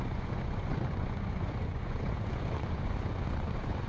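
Wind buffeting the microphone of a camera riding on a moving motorcycle: a loud, steady rush with a deep rumble underneath.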